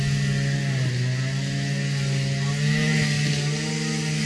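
Strimmer (string trimmer) engine running steadily, its pitch dipping and rising a little now and then.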